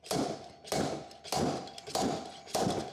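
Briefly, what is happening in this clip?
Slide hammer on a blind bearing puller being worked.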